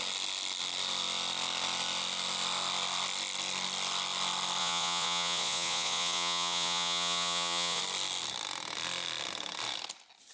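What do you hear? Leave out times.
Milwaukee one-handed cordless reciprocating saw (Hackzall) with a short scroll-cut blade cutting through a motorcycle saddlebag lid.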